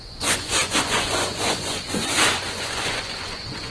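Polycarbonate gazebo roof panel being handled, the plastic sheet rubbing and flexing in a run of short scraping strokes over the first two and a half seconds. A steady high insect drone runs behind it.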